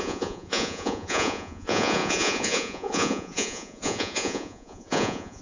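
Steel spatula scraping and clinking against a steel kadai while brinjal pieces are turned in masala. It is an irregular run of short scrapes and knocks, the loudest about one and a half seconds in.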